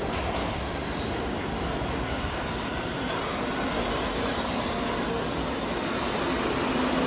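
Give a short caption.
New York City Subway R211 train entering the station and running past along the platform.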